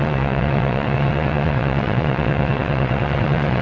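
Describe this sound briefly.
Steady cabin drone of a coach bus driving along a road, heard from a passenger seat: an even rumble with a constant low hum and a fainter steady higher tone.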